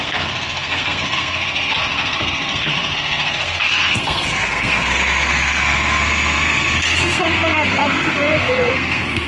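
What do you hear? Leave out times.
Side-loading garbage truck: its hydraulic arm hisses as it sets down a wheelie bin.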